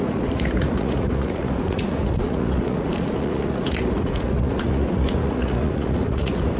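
A poodle chewing a Virbac C.E.T. VegiDent dental chew: irregular crunching clicks as its teeth work the chew.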